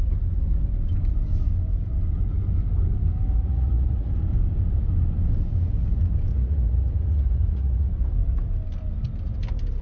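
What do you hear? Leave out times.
A Honda N-VAN's 660 cc three-cylinder engine and road noise, heard from inside the cabin as the van pulls away and drives on a six-speed manual: a steady low rumble with the engine note rising and falling a few times through the gears. Scattered light clicks and knocks are heard over it.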